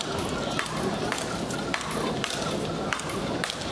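Speedball rally: flat paddle rackets striking the ball that is tethered to a central pole, about seven sharp hits at a quick, fairly even pace, traded between two players.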